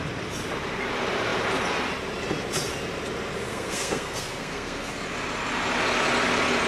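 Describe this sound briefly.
Mack front-loader garbage truck with a McNeilus body, heard from inside the cab: the diesel engine runs steadily under the lift-arm hydraulics as the emptied dumpster is lowered and the truck moves off.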